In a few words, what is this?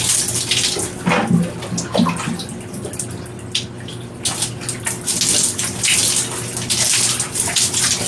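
pouring water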